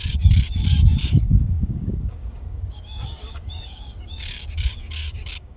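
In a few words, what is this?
bird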